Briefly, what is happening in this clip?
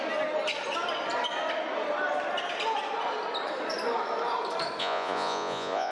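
Basketball dribbled on a hardwood gym floor during play, with players' and spectators' voices echoing in the large hall.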